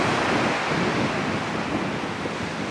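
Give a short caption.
Ocean surf breaking on a sandy beach.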